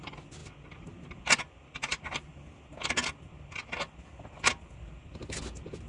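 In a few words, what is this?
metal tools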